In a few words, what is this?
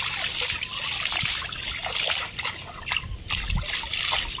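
fishing net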